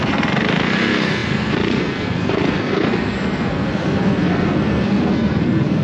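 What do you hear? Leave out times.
City street traffic heard while walking: cars and a motor scooter passing a crossing.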